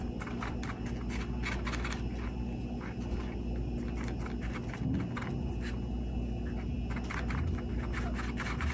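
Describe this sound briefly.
Paintbrush dabbing and stroking paint onto a cut-up plastic water bottle: faint, irregular small ticks and scratches in loose clusters, with the bottle's thin plastic handled and shifted between strokes.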